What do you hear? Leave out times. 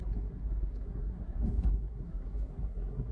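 Steady tyre and road rumble with wind noise inside the cabin of a BMW i3 electric car cruising at motorway speed, heavy in the low end.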